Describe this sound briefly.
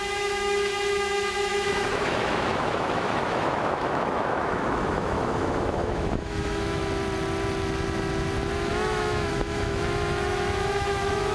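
ZMR250 racing quadcopter's brushless motors and propellers whining steadily in flight, the pitch wavering as the throttle changes, with several spells of rushing air noise on the onboard camera's microphone.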